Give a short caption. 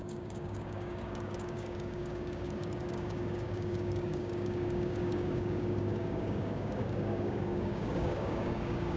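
G scale model train, a pair of USA Trains NW2 diesel switchers pulling a freight, running on garden track: a steady motor and gear hum over the rumble of wheels rolling on the rails.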